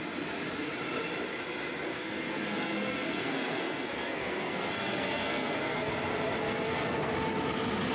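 A regional train of double-deck coaches, pushed by a DB Class 146 electric locomotive, rolls past as it pulls out, its wheels running on the rails. The sound swells toward the end as the locomotive draws near, with a steady electric drive hum rising out of the rail noise.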